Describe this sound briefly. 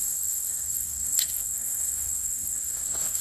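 Steady high-pitched hiss with a low rumble underneath, broken by a handful of sharp clicks and rattles of gravel stones being handled.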